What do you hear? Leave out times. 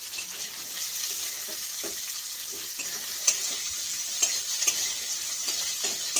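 Sliced onions sizzling in hot refined oil in a metal kadai, with a flat metal spatula scraping and clicking against the pan as they are stirred.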